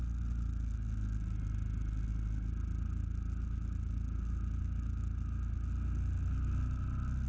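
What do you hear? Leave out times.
Quad bike engine running steadily under load, heard close up from the machine's own front rack as it drives through floodwater.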